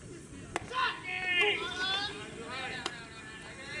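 A pitched baseball smacks into the catcher's mitt with a sharp pop just under a second in, followed by drawn-out shouts from men on the field and another sharp click about three seconds in.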